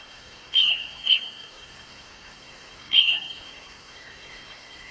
ruthenstrom, drochtersen, birdcalls - vogelstimmen am aussendeich, ruthenstrom drochtersen, mai 2007
Drochtersen, Germany, 28 May